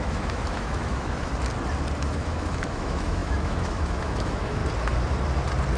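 Steady street noise: wind rumbling on the microphone over cars moving close by, with a small car pulling away past the microphone.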